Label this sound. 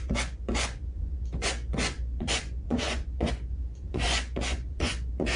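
pastel stick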